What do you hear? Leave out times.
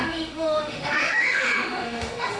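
Voices of a family at the table, including children, talking over one another.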